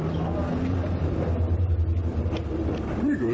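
Steady low outdoor rumble, with short murmured voice sounds near the start and again late, and a couple of light clicks.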